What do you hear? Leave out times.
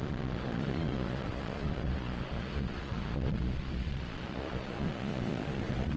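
Wind blowing across the microphone.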